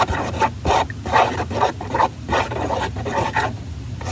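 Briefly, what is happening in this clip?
Wooden stick stirring a thick mix of glue and shaving cream in a plastic tub, scraping and rubbing against the tub's bottom and sides in quick, irregular strokes with a few short pauses.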